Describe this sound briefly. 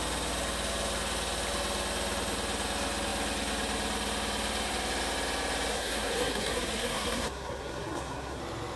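Caterpillar forklift engine running steadily while the forks lift.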